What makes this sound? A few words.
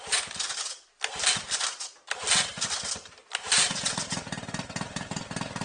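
boat motor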